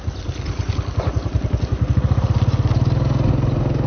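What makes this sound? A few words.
engine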